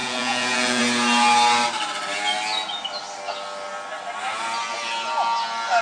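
Audio of an outdoor YouTube clip played through a phone's small loudspeaker: a steady motor-like hum with a few short chirps over it.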